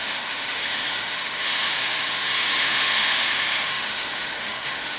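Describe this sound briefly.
Sunflower seed roasting line running: a motor-driven vibrating sieve shakes sunflower seeds across its metal pan and onto a mesh conveyor, a dense, steady rattle. The rattle swells and fades several times.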